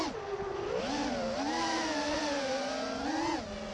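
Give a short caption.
DYS 2205 brushless motors spinning HQ 5x4x3 three-blade props on a QAV210 racing quadcopter, heard from the onboard camera.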